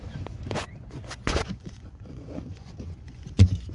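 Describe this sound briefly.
Car floor carpet being pulled and torn up from an Acura Integra's floor: irregular rustling and scraping with scattered knocks and clicks.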